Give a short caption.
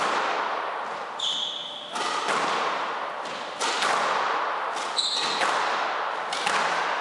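Squash ball being hit in a rally.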